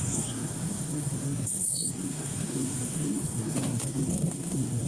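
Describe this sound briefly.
Electric mobility scooter riding along a path.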